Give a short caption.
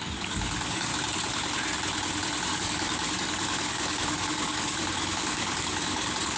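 Mitsubishi Fuso truck's diesel engine idling steadily, with a fast, even clatter.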